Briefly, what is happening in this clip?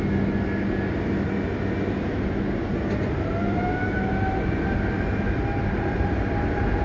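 Airbus A330-941's Rolls-Royce Trent 7000 turbofan engines running over a steady rumble and low hum.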